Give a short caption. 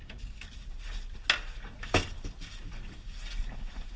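Sharp knocks and clatter as a landing net holding a smoothhound is brought aboard a small boat and handled on the deck, over a steady low rumble.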